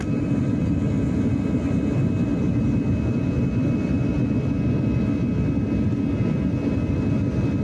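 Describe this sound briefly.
Airbus A320 jet engines heard from inside the passenger cabin during the climb.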